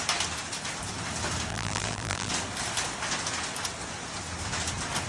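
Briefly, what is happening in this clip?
Hail coming down hard: a steady, dense roar of stones landing.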